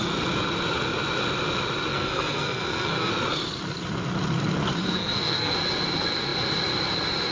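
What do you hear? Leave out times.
Pillar drill running and boring a series of holes through a cast iron steam chest cover held in a drill vice, the bit cutting with a high steady whine.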